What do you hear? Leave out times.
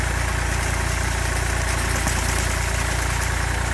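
Tractor engine running steadily, driving a hydraulic orchard sweeper whose rotating head throws leaves and soil.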